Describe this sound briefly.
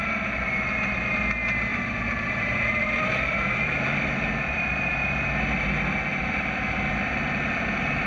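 Dirt crate modified race car's crate V8 engine running, heard from inside the cockpit, its pitch rising and falling as the driver works the throttle, with other race cars' engines around it. A few sharp clicks late on, as dirt is thrown against the car.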